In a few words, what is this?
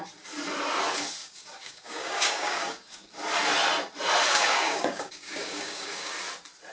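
wood rubbing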